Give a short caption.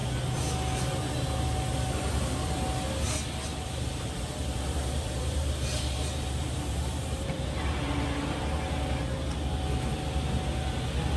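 Woodworking corner-bracket cutting and drilling machine running with a steady motor hum over workshop machinery noise, with several short hissing bursts.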